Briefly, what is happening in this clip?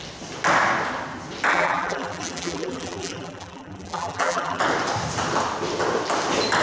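Table tennis doubles rally: a celluloid ball clicking off the table and the rubber bats.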